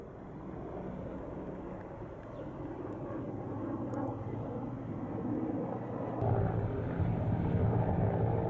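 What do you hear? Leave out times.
Large firefighting helicopter flying overhead, a steady mix of rotor and engine noise.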